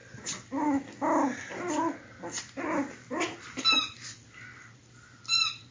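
Two 40-day-old puppies play-fighting, giving a run of short, small growls and yips. Two brief high-pitched squeals come about three and a half seconds in and again near the end.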